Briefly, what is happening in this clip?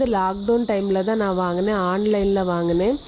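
Crickets chirring in a steady, unbroken high drone.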